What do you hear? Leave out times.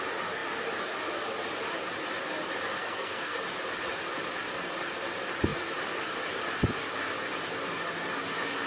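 Handheld hair dryer blowing steadily as it dries a client's hair.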